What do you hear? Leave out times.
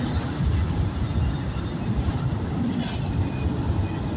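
Freight train rolling past.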